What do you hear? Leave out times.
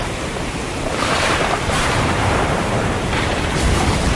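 Thunderstorm ambience: a steady rush of heavy rain with two low rolls of thunder and several louder surges of noise.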